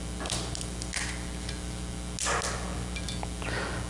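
A large altar bread (the priest's host) being broken by hand over the chalice: a handful of short, crisp snaps in the first three seconds.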